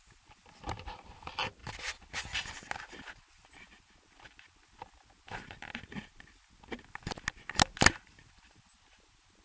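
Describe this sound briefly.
Handling noise from a handheld action camera: nylon puffer-jacket fabric rubbing and scraping against the camera.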